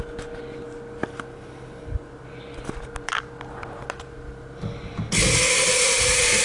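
A few light knocks and clicks from a cooking pot being handled, then near the end a kitchen tap is turned on full and hot water pours steadily into the pot.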